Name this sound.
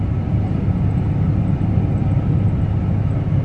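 engine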